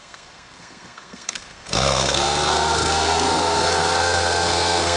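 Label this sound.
chainsaw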